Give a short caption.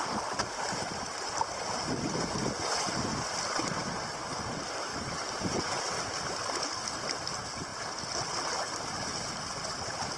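Fast, choppy river current rushing and splashing against a kayak's hull as the kayak rides the outflow through an estuary mouth towards the sea.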